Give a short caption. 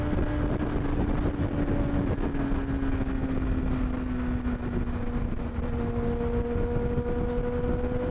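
Kawasaki ZX-10R's inline-four engine with a Graves titanium race exhaust, cruising at freeway speed as a steady drone over heavy wind noise on the microphone.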